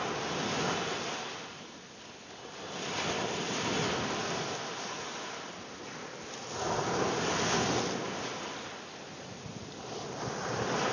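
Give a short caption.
Sea surf breaking on a sandy beach.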